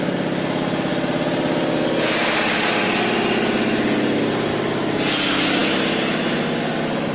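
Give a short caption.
Electric commuter train pulling away from the platform.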